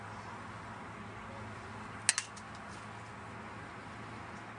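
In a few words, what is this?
baseball bat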